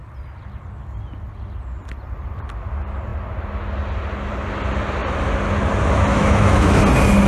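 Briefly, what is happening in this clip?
Class 158 diesel multiple unit running past with its underfloor diesel engine hum and wheel rumble, fading slowly.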